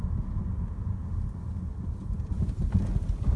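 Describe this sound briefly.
Steady low rumble of a car's engine and tyres heard from inside the cabin while driving on an asphalt road, with a few brief knocks or rattles.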